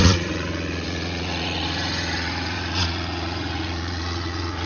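Massey Ferguson tractor's diesel engine running steadily at a low, even speed, with a single click about three seconds in; it grows louder again near the end.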